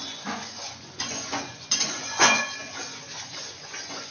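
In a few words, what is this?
spatula in pan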